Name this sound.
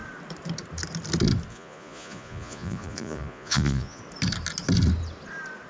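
bird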